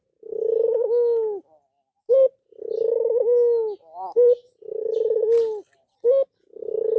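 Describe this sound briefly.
Albino ringneck dove (Barbary dove) cooing over and over.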